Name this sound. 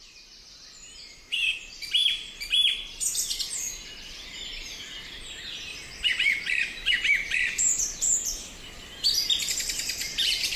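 birds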